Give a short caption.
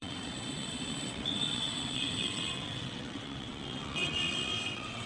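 Dense city street traffic.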